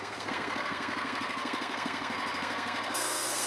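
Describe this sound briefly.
Norwood LumberMate portable bandsaw mill's small gasoline engine running steadily.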